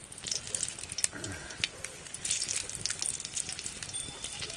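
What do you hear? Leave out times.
Hot oil sizzling and spitting in an iron wok as dried red chillies fry in it, with many sharp crackles.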